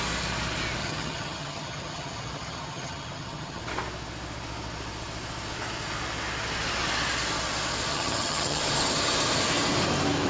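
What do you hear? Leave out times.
Heavy trucks and a bus passing one after another on a road.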